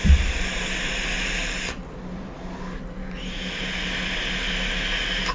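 Long draw on a Knight mechanical mod: a steady hiss of air and vapour pulled through the atomizer as the coils fire. It comes in two stretches with a break of about a second after two seconds, and cuts off just before the end.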